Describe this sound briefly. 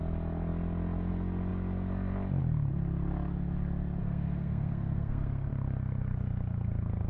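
Yamaha XSR155's single-cylinder engine running on the move, recorded from a helmet mount.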